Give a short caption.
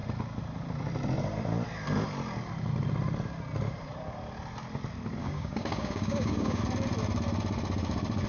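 Vintage trials motorcycle engines running at low revs, with the throttle blipped as the bikes climb over rocks.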